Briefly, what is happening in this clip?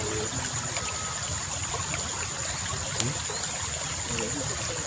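Water flowing and trickling steadily along a small irrigation ditch, with a thin steady high-pitched tone over it and a few faint small clicks.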